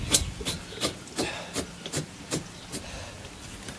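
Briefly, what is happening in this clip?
Metal security-screen-door frame being handled and shifted against the door jamb.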